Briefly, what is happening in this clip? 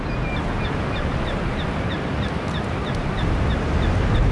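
Ocean surf rumbling, fading in and growing steadily louder.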